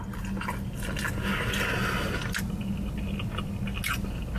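Close-miked mouth sounds of a person chewing a mouthful of red snapper, with a couple of sharp smacks, about two and a half and four seconds in.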